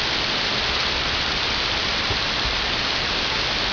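Steady, even hiss of background noise, with a couple of faint low knocks around the middle.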